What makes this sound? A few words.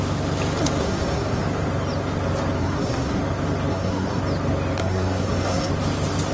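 engine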